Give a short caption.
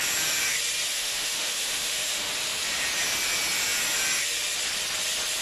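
Electric angle grinder with an abrasive disc running and grinding the surface of a steel saw blade.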